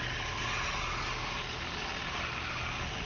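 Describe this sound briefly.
Bench-top belt sander running steadily while a thin strip of wood is pressed flat on the moving belt: a low motor hum under a constant sanding hiss.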